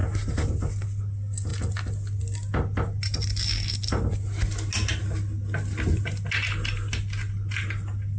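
Small metal fittings clinking and clicking by hand: screws and a brass shower wall plate being picked up and handled, in many short scattered clicks, over a steady low hum.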